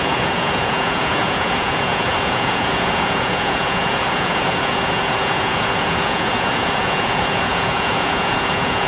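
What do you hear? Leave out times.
Numatic Henry canister vacuum cleaner running steadily.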